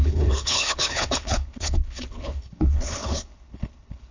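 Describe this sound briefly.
Wire balloon whisk stirring meringue into wet chocolate cake batter in a stainless steel bowl, in a series of separate strokes with short pauses between them. A few sharp clicks of metal against the bowl come through.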